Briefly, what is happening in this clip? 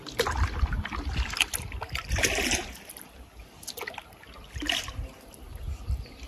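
Kayak paddle strokes dipping and splashing in shallow river water.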